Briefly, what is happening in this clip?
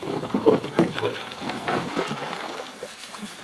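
Kayak paddle strokes: the paddle blades dipping into calm water and splashing unevenly, with water running off the blades.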